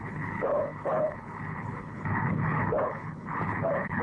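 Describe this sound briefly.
Dog barking repeatedly in short volleys, often two or three barks close together, over a steady background hum.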